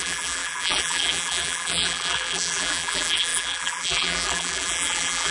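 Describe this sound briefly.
Table saw and shop dust collector running with a steady high hum, while boards are pushed through the saw to rip thin trim strips; short knocks of wood being handled come and go.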